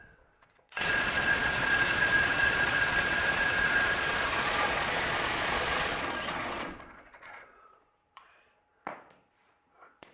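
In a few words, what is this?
power wrench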